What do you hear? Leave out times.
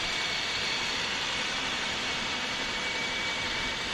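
Cummins ISX 450 HP inline-six diesel truck engine running steadily, a runner in working order.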